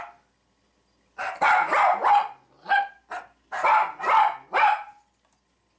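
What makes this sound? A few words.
dog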